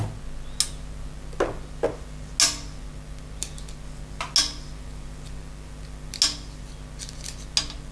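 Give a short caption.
Scattered sharp clicks and taps of kitchen utensils: a plastic squeeze bottle set down and a pair of plastic spatula tongs handled and clicked shut. About a dozen clicks come at irregular intervals.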